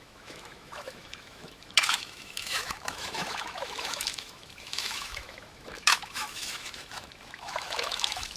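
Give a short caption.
Shallow creek water trickling, with irregular splashing and sloshing in the water and a few sharp knocks.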